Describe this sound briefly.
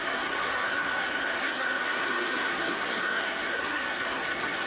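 Victor engine lathe running with a steady high whine while an insert parting tool is hand-fed into a spinning steel drill-rod workpiece, cutting an undercut.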